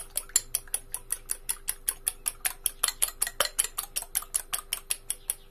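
Fork beating eggs in a cut-glass bowl: quick, even clicks of metal on glass, about five a second, stopping about five and a half seconds in.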